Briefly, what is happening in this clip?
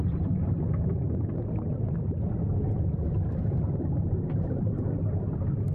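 Steady underwater rumble and water noise, as picked up by a camera beneath the sea surface, with a few faint clicks.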